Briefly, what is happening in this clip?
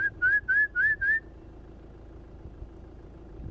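Short, sharp rising whistles.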